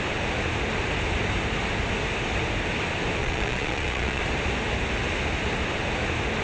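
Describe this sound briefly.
Concrete sculpture fountain: heavy streams of water pouring from its spouts and splashing into the pool below, a steady, unbroken rush.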